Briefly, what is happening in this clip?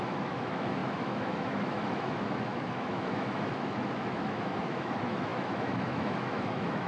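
Steady rush of air streaming over a glider's canopy and fuselage in flight, heard inside the cockpit.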